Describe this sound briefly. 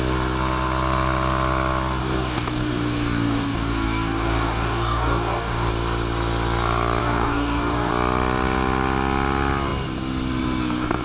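Kawasaki KLX230SM's single-cylinder engine under way, pulling up through the gears: the pitch climbs in each gear and drops sharply at each upshift, several times over.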